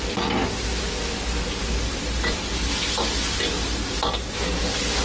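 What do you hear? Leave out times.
Fish pieces sizzling in a simmering sauce in a wok while a steel ladle stirs them, with sharp scrapes and knocks of the ladle against the wok.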